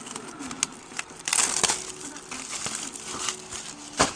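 Plastic shrink wrap crinkling and tearing as it is peeled off a cardboard trading card box, with scattered clicks and one sharp click near the end.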